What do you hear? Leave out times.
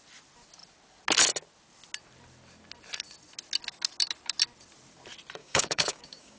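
Metal parts of an antique hand-crank sewing machine clicking and clattering as it is handled and cranked.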